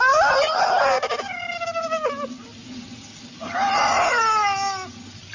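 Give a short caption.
Rubber chicken squawking and gurgling as tap water runs into its open beak.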